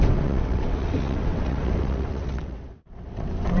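Steady low road and engine rumble heard inside a moving car's cabin. It fades out about three seconds in at an edit, then fades back in.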